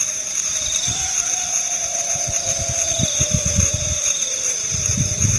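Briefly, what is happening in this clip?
Insects, such as crickets, trilling steadily with a high buzz, faintly.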